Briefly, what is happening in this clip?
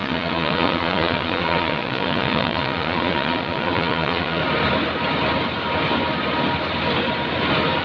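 A tractor with a mounted boom sprayer running steadily in the field, heard loud and close from on board: a constant engine-and-machinery din with a faint steady whine in it.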